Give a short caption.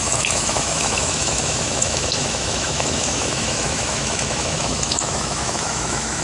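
Shami kababs sizzling as they shallow-fry in hot oil in a skillet: a steady hiss with scattered sharp pops and crackles from the oil.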